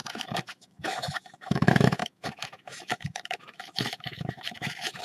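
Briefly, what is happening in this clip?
A kitten rubbing and pawing against the camera right at its microphone.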